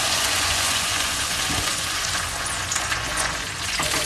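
A hot pan of sautéed vegetables sizzling just after water has been poured in; the sizzle slowly dies down. A few light clicks come near the end.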